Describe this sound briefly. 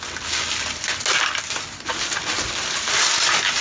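Clear plastic packaging crinkling and crackling as it is handled and torn open by hand.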